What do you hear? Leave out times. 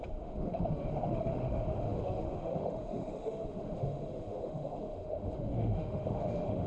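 Underwater scuba ambience heard through a camera housing: a steady muffled rush.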